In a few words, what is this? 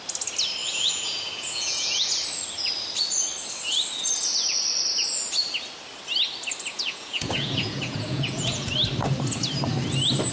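grinding stone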